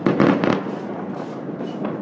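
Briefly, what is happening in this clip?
Fireworks going off at a distance: a continuous crackle of many small reports.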